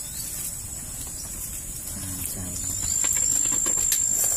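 Insects calling in a steady high-pitched drone, faint at first and louder from about three seconds in.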